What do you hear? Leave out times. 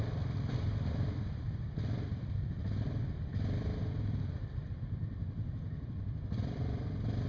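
Yamaha Grizzly ATV's single-cylinder engine running and revving up and down as it works through deep mud.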